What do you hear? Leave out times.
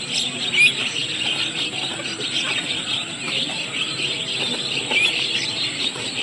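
Many small birds chirping continuously, a dense chatter of short rising chirps, over a faint steady high-pitched tone.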